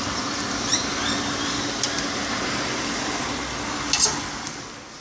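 A steady mechanical hum with a few sharp clicks from the phone being handled. The hum fades away near the end.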